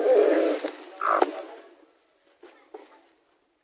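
Rustling of the sack-cloth nest lining and feathers as eggs are pushed under a broody native hen. A short, louder sound with a pitched edge comes about one and a half seconds in, likely a brief call from the hen, and a few faint light knocks follow near the end.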